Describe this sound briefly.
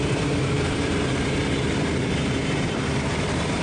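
Motorcycle engines running steadily on a group ride, their pitch slowly rising and falling over a constant rushing noise.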